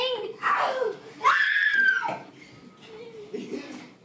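Children shrieking and yelling in rough play: a quick warbling squeal at the start, then one long high shriek in the middle, with quieter cries after it.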